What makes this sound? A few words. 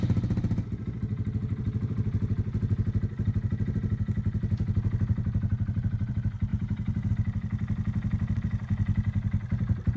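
motorcycle engine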